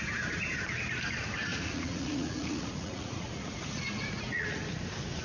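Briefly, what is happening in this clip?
Birds chirping in short, quick calls over a steady low background rumble.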